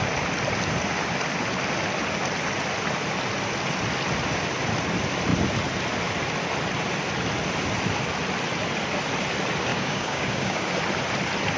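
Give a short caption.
A waterfall and its shallow stream rushing over rocks: a steady, even rush of white water.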